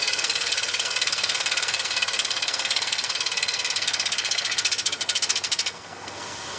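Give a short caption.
Drill rig running and boring through frozen ground, with compressed air blowing out the cuttings.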